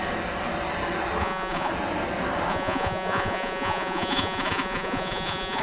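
Steady outdoor background noise with a short, high, rising chirp repeating about once a second, as from a small bird or insect calling.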